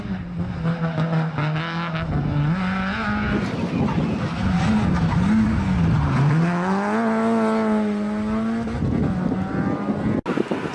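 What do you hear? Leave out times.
Renault Clio rally car's engine revving hard as it passes at speed, its pitch climbing and dropping again and again through gear changes and lifts, in a series of separate passes one after another.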